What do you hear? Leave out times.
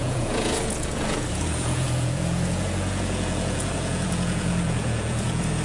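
A faint high insect drone and a rooster crowing.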